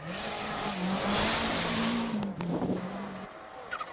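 Rally car engine revving hard as the car races past close by, loudest about one and a half seconds in with a rush of tyre and road noise. The engine note drops away suddenly about three seconds in.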